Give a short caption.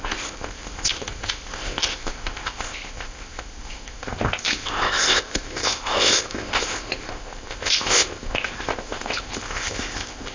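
Close-miked eating of soft cream cake: wet chewing and mouth sounds, with many short sharp clicks and smacks.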